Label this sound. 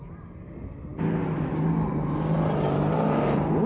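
car engine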